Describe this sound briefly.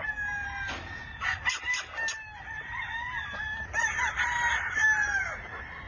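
A flock of gamefowl chickens calling and clucking, many birds at once, with roosters crowing among them.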